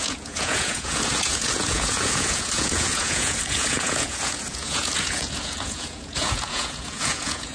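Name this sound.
bubble wrap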